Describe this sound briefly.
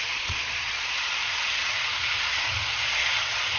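Paneer slabs and onion-tomato masala sizzling steadily in a nonstick frying pan as they are turned.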